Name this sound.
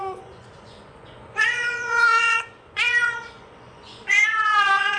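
cat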